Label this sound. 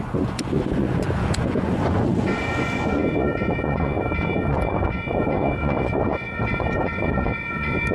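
train horn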